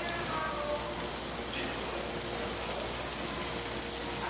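White sea bass fillets sizzling steadily as they sear in hot oil in a sauté pan.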